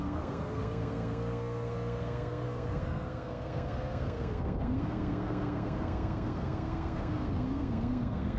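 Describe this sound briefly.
Jet boat engine heard from on board, running loud under the driver's throttle.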